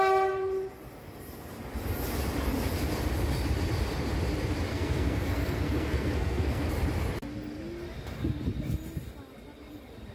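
A short, loud train horn blast lasting under a second, then a train crossing a bridge overhead: the running noise of its wheels on the rails builds up and holds steady. About seven seconds in, the sound cuts abruptly to a quieter, low rumble of a slowly moving train.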